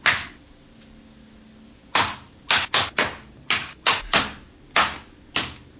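Chef's knife hacking into the top of a husked young coconut on a cutting board. About ten sharp chops: one alone near the start, then an irregular run from about two seconds in.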